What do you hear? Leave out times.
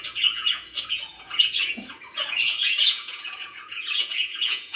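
Caged budgerigars chattering and chirping without a break, a dense mix of continuous chatter and many short, sharp chirps.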